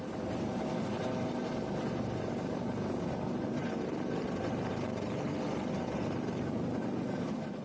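Helicopter hovering close overhead: steady, loud rotor and turbine noise with rotor wash, heard from just beneath the aircraft during a winch hoist. It fades in just after the start and fades out near the end.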